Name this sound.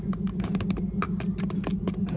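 stirring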